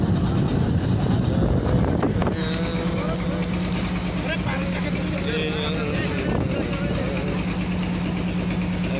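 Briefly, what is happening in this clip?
Wooden river boat's engine running steadily under way.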